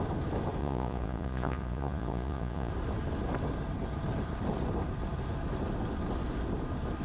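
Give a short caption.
Steady rush of wind buffeting the microphone of a camera on a road bike rolling at about 25 to 30 km/h.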